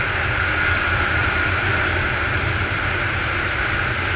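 Yamaha Blaster 200's single-cylinder two-stroke engine running at a steady cruising speed, with wind noise on the helmet camera.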